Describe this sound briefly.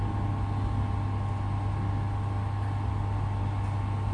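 Steady hum of running machinery: a low drone with a few faint steady higher tones above it, unchanging throughout.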